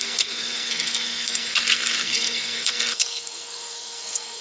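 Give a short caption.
Metal parts knocking and clanking as ballast coils and steel scrap are handled and set down on a sheet-metal tray, in irregular bursts that cut off abruptly a few times.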